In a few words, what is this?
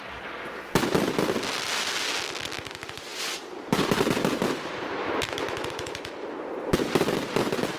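fireworks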